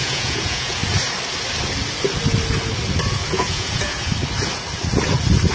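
Steady sizzling of onions frying in hot oil in a large aluminium pot as ginger garlic paste is added, with a few scrapes of a metal spatula stirring near the end.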